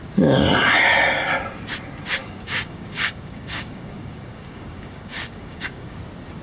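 A loud breathy exhale, like a sigh, about half a second in. It is followed by several short, soft rustles of thick cotton cord being drawn through the strands of a monkey's fist knot.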